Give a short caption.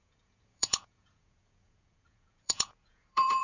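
Pliers snipping through the wire of a table fan's metal guard.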